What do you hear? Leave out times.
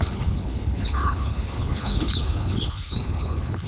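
Birds around a pond: crows cawing and ducks calling at intervals, over a low steady rumble.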